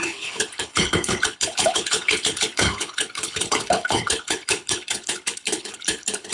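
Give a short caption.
Metal balloon whisk beating an egg-and-milk mixture in a glass bowl: rapid, steady clinking of the wires against the glass with a liquid slosh.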